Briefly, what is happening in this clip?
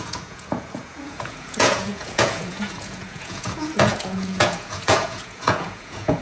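Carving knife and fork clinking and scraping against a steel serving tray while roast lamb legs are cut, with the blade crunching through the crisp crust.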